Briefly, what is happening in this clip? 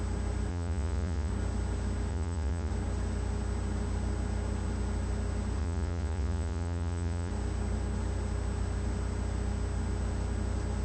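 Steady low hum with a thin high-pitched whine over faint hiss, unchanging throughout.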